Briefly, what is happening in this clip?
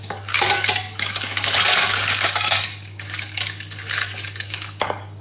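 Green mussels tipped from a plate into a stainless steel pot.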